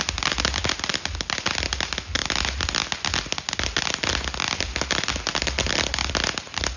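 Ground fountain firework spraying sparks, giving off a dense, rapid stream of crackling pops.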